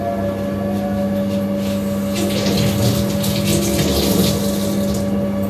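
Tap water running into a sink for about three seconds, starting and stopping, over a steady low hum.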